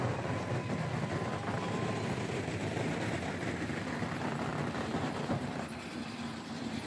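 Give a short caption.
Steady din of a street crowd and passing marchers with scattered voices, mixed with heavy rain on the street.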